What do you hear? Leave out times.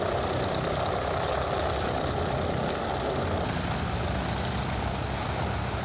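The two Pratt & Whitney R-1830-92 fourteen-cylinder radial engines of a Consolidated PBY-5A Catalina run steadily at low power with the propellers turning as the flying boat taxis.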